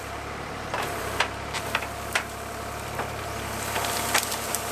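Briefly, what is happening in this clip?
Ford 555 backhoe's engine running steadily while its bucket and thumb grab and crush a pile of brush and dead branches.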